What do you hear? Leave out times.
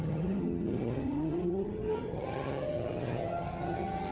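Lamborghini Aventador SV Roadster's V12 with a Brilliant aftermarket exhaust, heard from the open cockpit. It runs low and steady with small rev wobbles.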